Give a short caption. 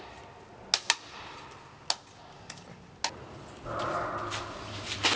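Irregular sharp clicks and taps, about a dozen or more spread out, over a low hiss.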